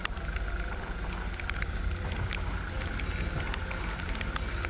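Wind and rain on an onboard kart camera: a loud, steady low rumble with many sharp ticks of raindrops striking the camera.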